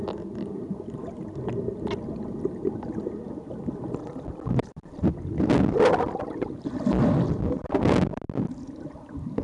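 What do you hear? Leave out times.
Muffled water rumble and gurgling picked up by an underwater camera in its housing, with scattered light knocks.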